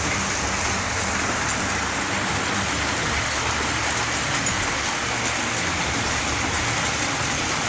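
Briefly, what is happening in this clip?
Hail and heavy rain pelting down, a dense steady hiss.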